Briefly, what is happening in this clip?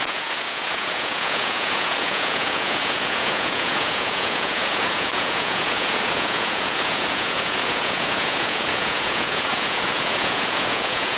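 Steady hiss of recording noise.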